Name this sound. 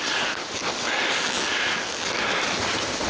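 skis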